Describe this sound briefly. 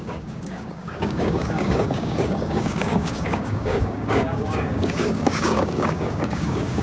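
A Rottweiler panting while mouthing and chewing a spiky dental chew toy.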